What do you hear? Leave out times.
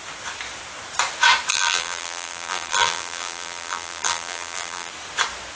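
A metal guitar bridge stud being levered and twisted out of its hole in the body with a hand tool: scattered sharp clicks and short scrapes at irregular intervals, a few coming in quick clusters.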